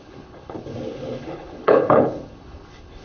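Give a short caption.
Scattered knocks and rubbing on wood as a person moves about and kneels at a wooden crate on a cellar floor.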